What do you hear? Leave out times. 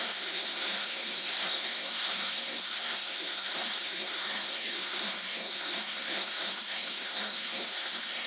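CO2 laser cutting machine at work on wood: a steady, loud hiss of blowing air from the cutting head and extraction.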